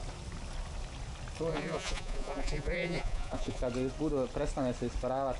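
People talking, with a laugh about halfway through, over the bubbling of pork fat and rinds simmering in a large kettle as they render down into cracklings.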